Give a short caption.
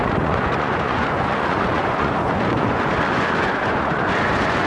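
Wind buffeting the microphone of a phone carried on a moving motorbike, a steady rush mixed with road and engine noise.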